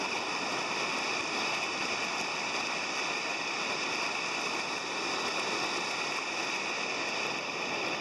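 Water rushing steadily down a dam's stepped concrete fish ladder and out of its spillway: a constant, even rush of falling water.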